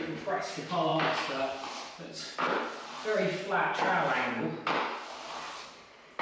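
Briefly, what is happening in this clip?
Steel plastering trowel scraping in repeated short strokes over damp, freshly sponge-floated plaster: a dry pass that compresses the plaster and cleans up the edges and ceiling line.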